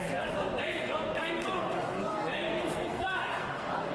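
Ringside spectators at a boxing bout: several overlapping voices calling out over general crowd chatter.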